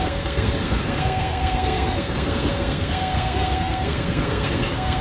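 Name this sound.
level crossing alarm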